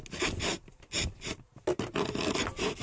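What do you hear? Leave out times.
Hand saw cutting through a light laminated chipboard shelf in fast back-and-forth strokes, with a few short pauses.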